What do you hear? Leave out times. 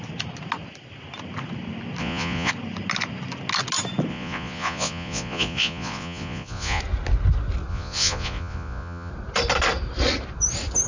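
Light metallic clinks and rattles scattered throughout: a Stihl chainsaw's chain being taken off its bar by hand.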